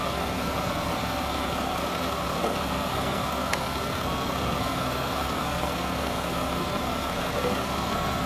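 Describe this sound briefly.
2002 GMC C7500 dump truck's engine idling steadily, with a few faint ticks over it.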